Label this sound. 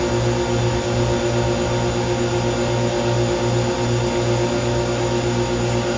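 electrical hum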